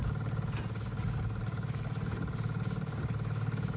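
Boat's outboard motor running steadily at trolling speed, a constant low hum.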